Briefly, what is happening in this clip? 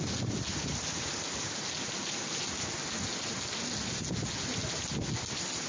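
Heavy rain pouring steadily onto pavement, a dense even hiss.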